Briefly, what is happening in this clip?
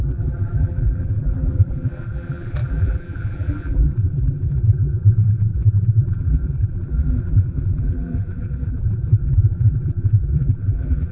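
BMW E36 328i's 2.8-litre straight-six engine heard from inside the cabin at race pace. It climbs through the revs and drops back at gear changes and lifts several times, over a heavy low drone.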